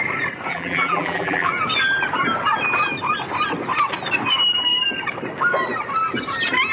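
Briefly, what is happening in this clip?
Seagulls calling: a continuous jumble of short, overlapping cries from several birds.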